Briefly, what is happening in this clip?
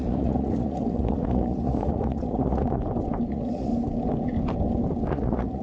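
Steady low rumble of wind on the microphone and the pet stroller rolling.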